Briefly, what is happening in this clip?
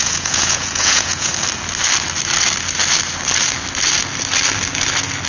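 Aluminum stick electrode arc welding on aluminum plate.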